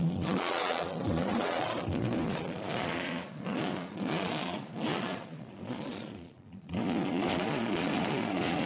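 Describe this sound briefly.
Tuned drift car's engine revved hard at a standstill, its exhaust firing rapid backfire pops and bangs. After a short lull it revs on continuously, crackling.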